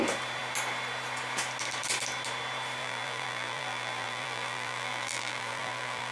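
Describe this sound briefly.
Steady machine hum with scattered light clicks and taps of wood and a plastic glue bottle as glue is brushed into slots and small wooden tenons are set into them.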